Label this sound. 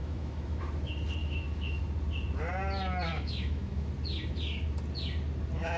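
animal call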